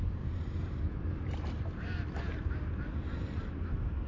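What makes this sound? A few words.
duck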